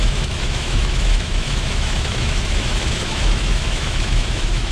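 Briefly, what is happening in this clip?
Heavy rain beating on a car's windshield and roof, heard from inside the cabin of the moving car, over the low rumble of tyres on a wet road.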